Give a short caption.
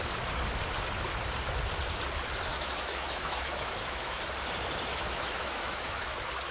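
Shallow river running over gravel and stones, a steady rushing of water.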